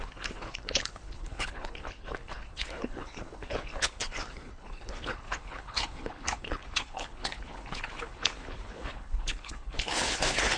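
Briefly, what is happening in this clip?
Close-miked eating: wide wheat noodle sheets with shredded cucumber being slurped up and chewed, with many small wet mouth clicks and crunches. Several louder slurps stand out.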